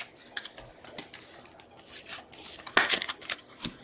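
Foil trading-card pack wrappers crinkling and tearing as cards are handled, a run of short rustles and clicks with one sharp, loud snap about three seconds in.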